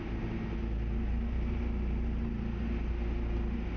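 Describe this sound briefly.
Outrigger fishing boat's inboard engine running steadily, a loud low drone, with a hiss of wind and water above it.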